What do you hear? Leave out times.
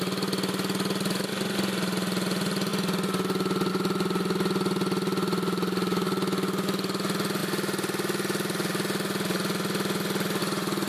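Honda Dax motorcycle's Lifan 125cc single-cylinder four-stroke engine idling steadily through a Kepspeed aftermarket exhaust.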